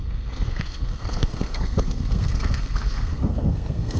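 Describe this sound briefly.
TSW Jump mountain bike rolling fast down a dirt singletrack, its tyres on the dirt and frequent sharp knocks and rattles from the bike over bumps, under heavy wind rumble on the action camera's microphone.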